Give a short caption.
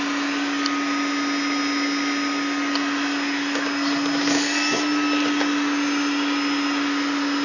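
A steady hum at one low pitch, running without a break.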